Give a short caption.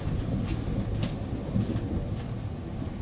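Electric train running in to its stop.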